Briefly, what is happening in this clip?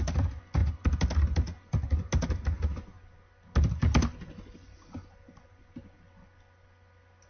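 Typing on a computer keyboard.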